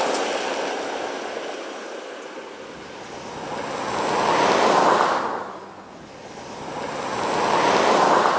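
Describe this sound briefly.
Cars passing on a freeway one after another, each a swelling rush of engine and tyre noise that builds and fades away. About five passes.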